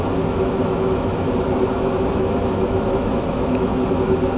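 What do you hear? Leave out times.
Steady mechanical hum with a constant rushing noise, holding one level throughout.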